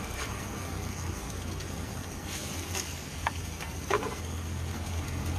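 Steady sizzling of vegetables and rice frying in a large iron wok over a gas burner, with a low steady roar underneath. A few sharp metal clinks against the wok, the loudest about three and three and a half seconds in.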